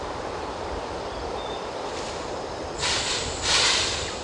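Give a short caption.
Tropical rainforest ambience fading in: a steady insect drone with high steady tones and scattered bird chirps.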